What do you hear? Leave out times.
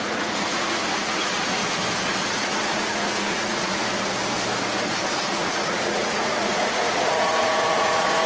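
O-gauge model train cars rolling along three-rail track, a steady rumble of wheels on the rails.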